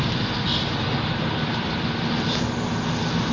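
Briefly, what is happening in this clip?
Mercedes-Benz Citaro bus heard from inside the passenger cabin while under way.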